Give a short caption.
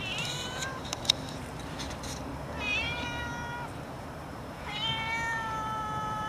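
Hungry stray cats meowing.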